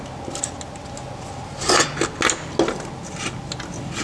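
Small metal hardware clinking as washers and a bolt are fitted into a driveshaft carrier's isolation dampers: a quick cluster of sharp metallic clicks about two seconds in, with lighter ticks of handling around them.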